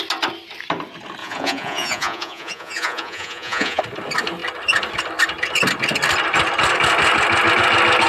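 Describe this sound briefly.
Single-cylinder diesel engine of a two-wheel power tiller being started by hand.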